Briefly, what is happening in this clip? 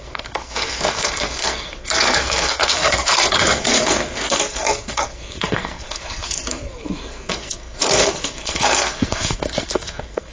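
Irregular workshop handling noise from working on an old electric water heater's tank: scraping, crinkling and light metal clatter.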